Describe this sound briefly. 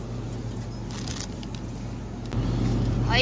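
Supermarket ambience.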